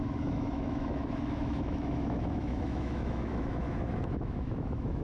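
A fishing boat's engine running steadily: a constant low hum with a steady tone, under wind noise on the microphone.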